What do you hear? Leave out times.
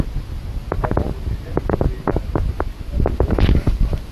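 Handling noise from a handheld camera: irregular soft clicks and taps over a low rumble.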